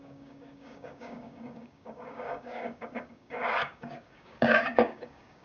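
Pencil scratching a line across a wooden guitar neck blank, drawn against a steel square, in a few short strokes about two to three and a half seconds in. A brief louder scrape follows about four seconds in as the square is shifted on the board.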